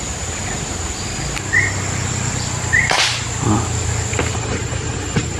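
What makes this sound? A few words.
air rifle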